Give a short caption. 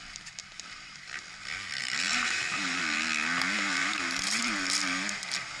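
Motocross bike engine heard through a camera mounted on the bike itself, revving hard and easing off again and again as the rider accelerates out of corners and shuts off for the next ones.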